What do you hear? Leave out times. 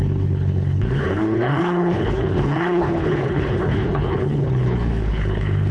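BMW M235i's turbocharged 3.0-litre straight-six running through a muffler-delete exhaust on the factory tips: idling.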